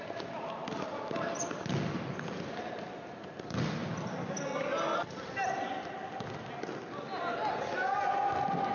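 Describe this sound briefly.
Futsal ball kicked and bouncing on a sports-hall floor, with players and spectators calling out, all echoing in the hall.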